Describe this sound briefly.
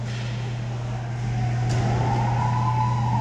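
Inline hockey rink sounds over a steady low hum.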